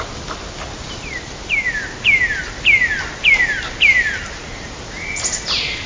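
A bird calling faintly in the background: a series of six clear whistles, each falling in pitch, about two a second, then a longer, harsher call near the end.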